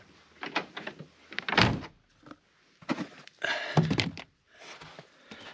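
Knocks and thumps against a pickup truck's covered bed, with rustling of clothes and bedding, as a person shifts about inside the cramped bed. The two loudest thumps come about two seconds in and about four seconds in.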